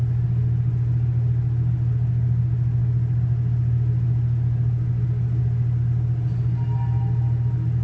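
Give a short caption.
Elevator car descending at speed: a steady low hum and rumble inside the cab.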